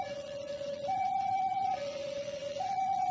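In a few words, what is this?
level crossing alarm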